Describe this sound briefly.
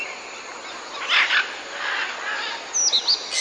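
Mixed songbirds chirping and whistling: short calls, slurred whistles and quick trills scattered throughout.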